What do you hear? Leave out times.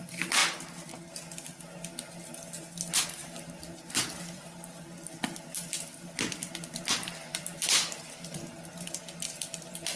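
Wood fire crackling in a small stove.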